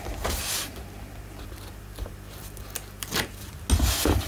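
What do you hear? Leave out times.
Paper being handled: faint rustles and scrapes as a patterned-paper envelope is folded and smoothed by hand.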